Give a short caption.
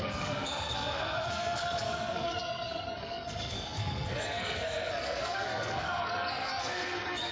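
A basketball being dribbled and bouncing on a hardwood court during live play, with sneakers squeaking briefly and often and players calling out, all echoing in a sports hall.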